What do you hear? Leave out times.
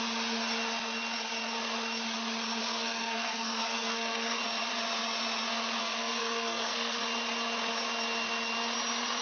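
Bort BES-450 random orbital sander running steadily on walnut wood: an even motor whine over the hiss of 80-grit sandpaper.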